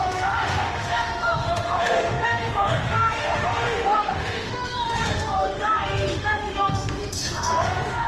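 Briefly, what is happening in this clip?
Basketball bouncing on a hardwood gym floor during play, with many overlapping voices of players and onlookers calling out throughout.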